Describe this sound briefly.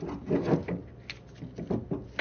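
Irregular metal knocks, clunks and scrapes from an automotive AC compressor being handled and worked up into its mounting bracket in the engine bay.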